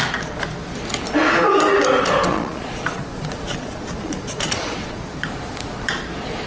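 Scattered light clicks and taps of gimbal cage tubes and clamp parts being handled and fitted together by hand, with a short louder patch of handling noise about one and a half seconds in.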